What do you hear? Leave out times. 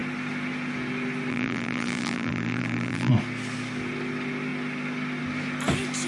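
A steady low hum.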